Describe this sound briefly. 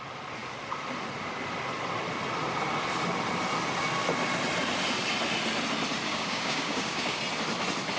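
JR Freight container train of loaded flatcars rolling past, its wheels running on the rails.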